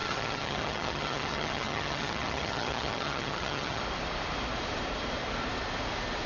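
Loud, steady engine-room din from a ship's B&W two-stroke main engine running at slow speed, about 51 rpm: an even, unbroken noise with a faint steady high tone over it.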